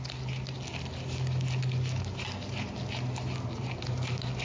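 Small, irregular clicks and ticks of a screwdriver turning a screw out of a Singer Featherweight motor housing, with gloved hands handling the motor, over a steady low hum.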